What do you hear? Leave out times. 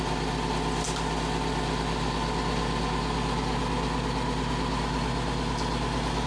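Crane truck's engine idling steadily.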